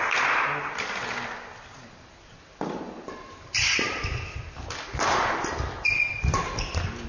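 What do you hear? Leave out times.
Badminton rally: sharp racket strikes on the shuttlecock and footfalls on the sports-hall court, with short high squeals of court shoes.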